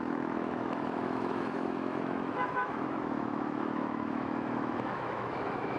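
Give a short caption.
Busy city road traffic of motorbikes and cars passing.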